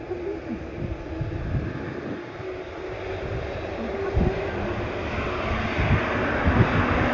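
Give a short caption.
Boeing 787-8 Dreamliner's jet engines running as the airliner rolls on the runway after landing.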